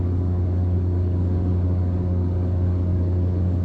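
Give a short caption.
Cabin noise of a Cessna 208 Grand Caravan in flight: its single PT6A turboprop engine and propeller making a loud, steady low drone with a constant hum.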